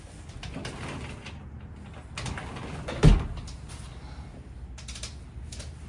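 Scattered clicks and light knocks from someone moving through a small room with a handheld camera, with one sharp low thump about two and a half seconds in.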